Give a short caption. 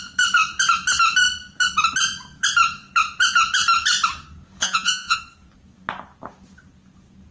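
A plush toy's squeaker squeaking over and over as a puppy chews and bites on it.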